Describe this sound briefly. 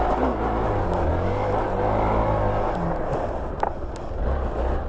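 Motorcycle engine running under load up a rocky dirt trail.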